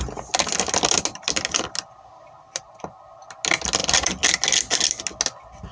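A plastic water bottle crinkling and rubbing right at the microphone, making crackly clicks in two bouts, the first over the opening two seconds and the second from about four to five and a half seconds in, over a steady hum.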